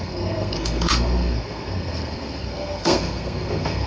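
Two sharp plastic clicks about two seconds apart from a mains plug and a power strip being handled and plugged in, over a low background hum.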